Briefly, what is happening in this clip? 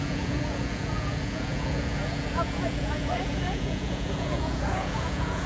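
Steady low engine hum from parked food trucks, under indistinct crowd chatter.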